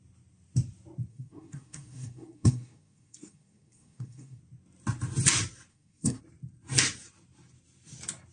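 Kitchen knife cutting peeled raw potatoes into chunks on a wooden chopping board: irregular knocks of the blade on the board, with a few longer crisp slicing sounds through the potato and the handling of the pieces.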